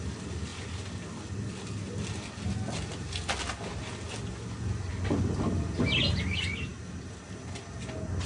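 Low steady rumble of a gas burner under a pot of boiling water, with faint crinkling and clicks of plastic seasoning sachets being handled and torn open, and a short bird chirp about six seconds in.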